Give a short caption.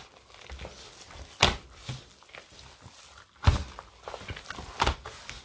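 Soft dough of flour, butter, eggs and milk being mixed by hand in a bowl: irregular knocks and thuds.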